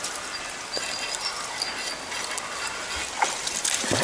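A hooked trout splashing at the water surface: a few short sharp splashes near the end, over a faint steady outdoor hush.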